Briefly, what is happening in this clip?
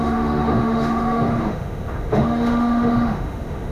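Car windscreen washer pump running in three bursts, a steady electric whine, each burst spraying water onto the windscreen while the wipers sweep.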